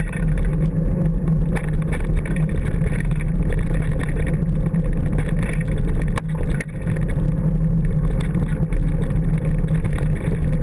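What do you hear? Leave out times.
Steady, loud low rumble of wind buffeting and trail vibration picked up by a handlebar-mounted action camera as a mountain bike rolls fast downhill over a dirt trail, with a few short knocks from bumps.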